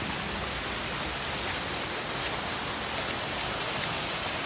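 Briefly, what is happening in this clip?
Steady rush of water pouring down a small waterfall, growing gradually louder.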